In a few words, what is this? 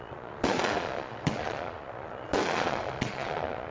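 fireworks cake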